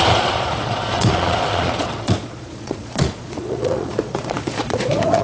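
A car pulls up, then three sharp slams about a second apart, typical of car doors shutting. Quick, light footsteps and shuffling follow, with a faint low wavering tone twice.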